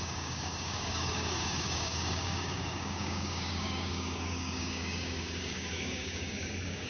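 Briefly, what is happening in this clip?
A Caterpillar hydraulic excavator's diesel engine running steadily with a low, even hum.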